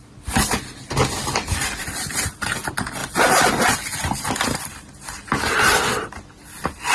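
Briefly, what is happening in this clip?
Zipper on a black fabric lock-pick case being drawn open in several short pulls, with rustling of the case and one sharp click late on.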